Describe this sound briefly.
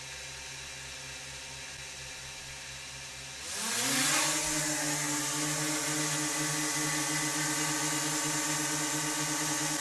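DJI Mini 2 quadcopter fitted with Master Airscrew Stealth propellers. Its motors start and run at idle with a steady hum of several tones.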